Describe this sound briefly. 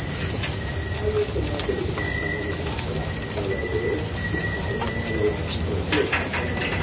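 A cricket's steady high-pitched trill, with a few short clicks.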